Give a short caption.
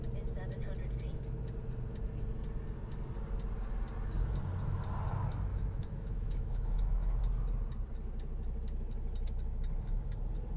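Semi-truck diesel engine running under way, heard inside the cab as a steady deep drone.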